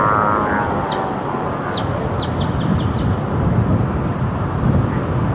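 A small bird chirping a quick run of short, high calls in the middle, over a steady background of faint outdoor noise.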